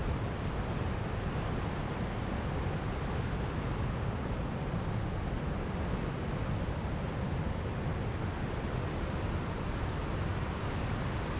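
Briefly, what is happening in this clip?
Steady, loud rush of falling water from Niagara Falls, an even noise with no breaks.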